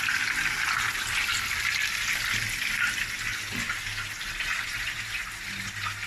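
A breaded cutlet shallow-frying in oil in a pan: a steady crackling sizzle that grows slightly quieter over the few seconds.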